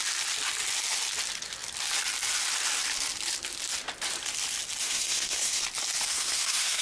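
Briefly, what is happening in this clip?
Clear plastic packaging crinkling and rustling as hands unwrap a folding knife from it.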